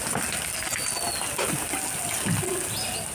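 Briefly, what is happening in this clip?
Soaked sago pearls frying in oil in a wok: a steady sizzle with scattered sharp clicks.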